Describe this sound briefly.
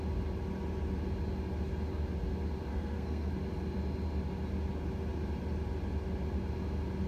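Jet airliner taxiing, heard from inside the cabin: the engines at low taxi power make a steady low rumble with a few faint steady whining tones over it.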